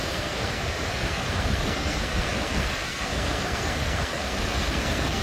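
Steady rush of a fast river running over rocks, with uneven low wind rumble on the microphone.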